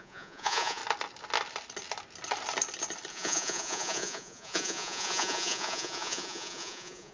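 Small stone beads poured from a folded paper into a small glass vase, a dense rattling clatter of beads hitting glass and each other. It comes in two pours with a brief break about four and a half seconds in.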